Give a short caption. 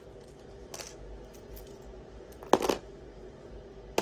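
Costume jewelry pieces of metal and glass clinking as they are handled.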